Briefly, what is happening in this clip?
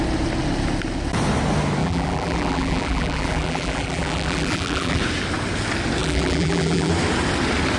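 Steady rushing outdoor noise with a low rumble.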